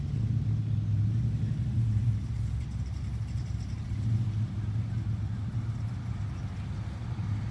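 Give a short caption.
Cars leaving a car show, their engines running at low speed with a steady low hum.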